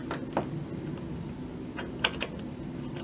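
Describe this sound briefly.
Small irregular metal clicks and ticks from fingers turning and seating a threaded ring on a Carl Zeiss Jena Tessar camera lens, over a steady low hum.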